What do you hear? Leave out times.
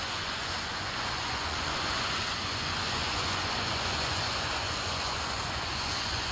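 RS-25 liquid-hydrogen rocket engine firing during a ground hot-fire test: a continuous rushing noise over a deep rumble, holding steady throughout.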